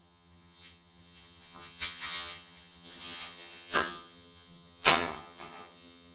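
A few separate short knocks and clicks, four in all, the loudest a little past the middle, over quiet room tone.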